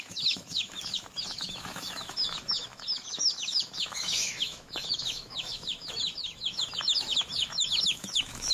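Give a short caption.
Baby chicks and ducklings peeping continuously, many short, high, falling peeps overlapping one another.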